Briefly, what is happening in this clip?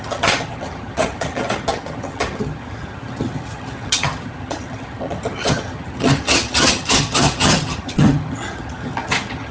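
Light clicks and knocks of hand tools and mounting hardware being handled against a wooden cabinet.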